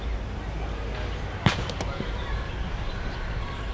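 A roundnet ball struck once, a single sharp smack a little before the middle, with a fainter tick just after, over a steady low rumble of outdoor background noise.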